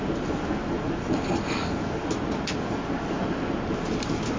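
Steady running rumble of a British-built EMU100 Tze-Chiang express electric train, heard from inside a passenger car while the train is under way, with a few sharp clicks through it.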